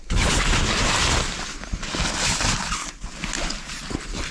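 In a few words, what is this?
tent zipper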